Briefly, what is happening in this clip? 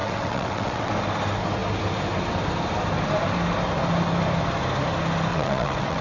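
Small petrol engine of a car-wash pressure pump running steadily at an even speed.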